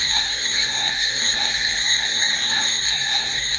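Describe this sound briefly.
Night chorus of crickets: a steady, unbroken high trilling at several pitches. Under it, a lower short falling call repeats at a steady pace.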